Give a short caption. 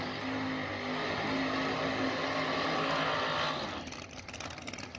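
Supercharged and nitrous drag race cars' engines.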